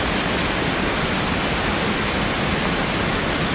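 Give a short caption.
Steady rushing of a fast mountain river, an even roar of white water that doesn't change.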